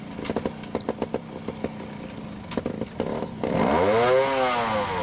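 Two-stroke GasGas trials motorcycle engine working at low revs with sharp clicks and knocks as the bike climbs a steep bank. About four seconds in it is revved hard, rising in pitch and then falling back.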